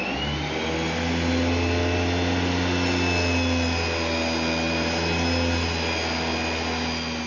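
Table saw starting up with a rising whine, then running steadily at a loud hum as the spinning blade cuts a sheet of plywood, the hiss getting brighter from about two and a half seconds in.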